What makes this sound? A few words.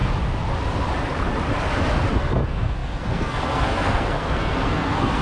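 water slide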